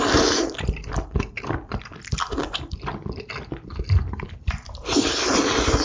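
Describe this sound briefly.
Close-miked eating of black bean noodles.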